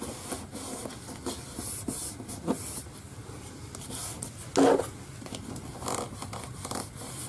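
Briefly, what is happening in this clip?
Paper and card stock being handled and pressed down on a cutting mat: soft rustling and scraping.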